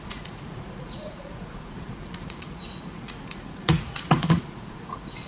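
Small scattered clicks and crinkles from fingers working food out of a leaf wrap while eating by hand, with a few louder thumps about four seconds in as food goes to the mouth.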